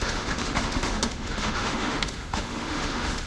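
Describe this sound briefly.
Mountain bike descending a dirt singletrack at speed: steady rumble of the knobbly tyres rolling over packed dirt and wind rush on the camera microphone, with scattered knocks and rattles from the bike over bumps.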